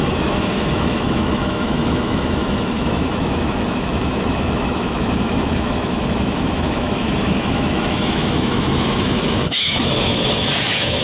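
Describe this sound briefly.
Diesel locomotive engine running steadily at close range.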